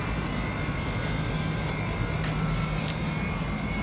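A steady low mechanical drone, like distant engine noise, with a few faint ticks.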